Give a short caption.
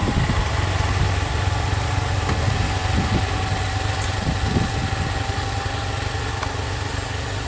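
Motor vehicle engines idling steadily.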